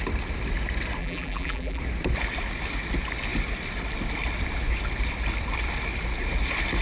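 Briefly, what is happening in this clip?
Shallow river water rushing and rippling over a gravel bed around a plastic sit-on-top kayak.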